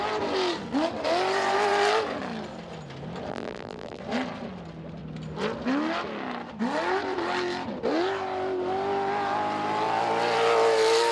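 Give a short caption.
Class 1 off-road race buggies' engines revving hard through dirt turns, the pitch climbing and dropping again and again as the throttle is lifted and reapplied, with longer runs held at high revs.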